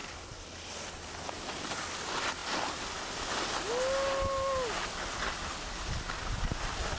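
Wind rushing over the microphone and skis hissing and scraping over snow while skiing downhill. About halfway through, a short tone rises, holds for about a second and falls away.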